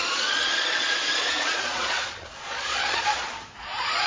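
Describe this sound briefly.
Vintage Radio Shack Off-Roader 4x4 RC truck's electric motor and gears whining, rising and falling in pitch as it speeds up and slows down in repeated short runs with brief pauses between.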